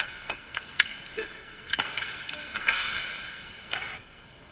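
Sharp clacks of hockey sticks and a puck striking the floor, pads and each other during inline hockey play, scattered irregularly, with a rushing scrape of skates close by about three seconds in.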